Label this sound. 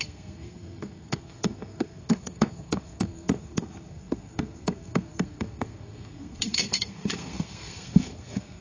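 hatchet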